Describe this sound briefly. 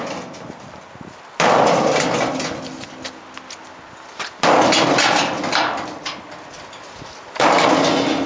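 Sledgehammer blows on the metal body of a stripped dishwasher.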